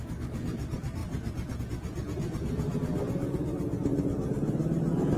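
ATV engine running and accelerating, its pitch rising through the second half and getting louder toward the end.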